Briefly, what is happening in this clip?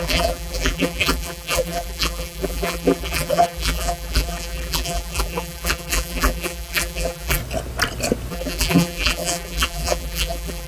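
Close-up chewing and crunching of spicy raw yellow stingray salad, many sharp irregular crunches as the still-firm stingray cartilage is bitten through.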